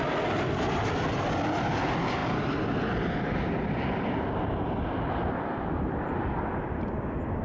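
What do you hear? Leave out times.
A large aircraft's engines flying low past the spotter.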